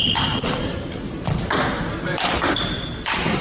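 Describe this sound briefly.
Table tennis rally.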